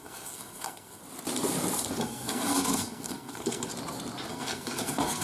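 Rustling and light clicks as a live bird of prey is held and handled, with feathers and clothing brushing together. One sharp knock comes about five seconds in.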